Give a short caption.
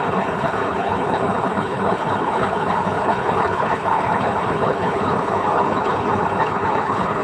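Homemade waste-oil stove burning under a pot: a steady rushing hiss from the burner.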